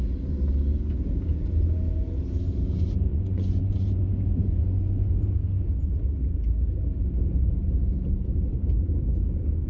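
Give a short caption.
Car driving on a gravel road: a steady low rumble from the engine and tyres on the dirt.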